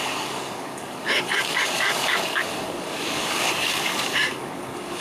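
A quick run of about seven short honking calls, about five a second, beginning about a second in, with one more call near the end, over faint outdoor hiss.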